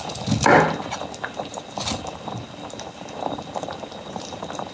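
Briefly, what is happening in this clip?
A kitchen knife cutting broccoli on a wooden chopping board: a few sharp knocks spaced out by long quiet gaps.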